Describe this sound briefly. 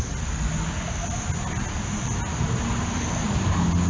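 A steady, high-pitched chorus of insects, crickets or katydids, running without a break, over a low rumbling noise.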